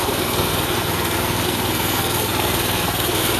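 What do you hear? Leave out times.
A small engine running steadily at a low, even speed.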